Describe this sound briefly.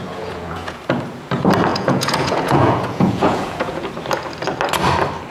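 Steel bar clamps being fitted and tightened on a wooden boat plank, with wooden blocks set under the clamp pads: sharp clicks and wooden knocks that come in several bunches.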